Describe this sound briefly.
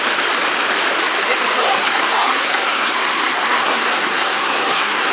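Shallow creek water rushing steadily over rocks and a tangle of branches, an even, constant hiss.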